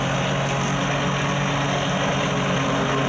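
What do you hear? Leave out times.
Backhoe-mounted Kusakarugon flail mower running under load, its rotor shredding tangled vines and brush over the steady sound of the excavator's engine.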